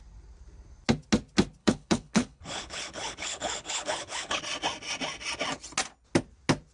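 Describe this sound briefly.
Filing rasps on a small silver ring band, broken by three quick runs of taps from a white-faced mallet on the ring over a bench block; the taps are the loudest sounds.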